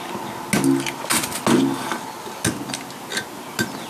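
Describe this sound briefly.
Scattered light metallic clicks and knocks of a steel Kohler flywheel being tilted, set back down and worked on against a steel workbench.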